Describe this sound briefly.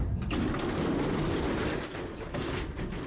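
Padlocks being unlocked at the foot of a corrugated steel roller shutter, with keys clinking and several sharp metallic knocks.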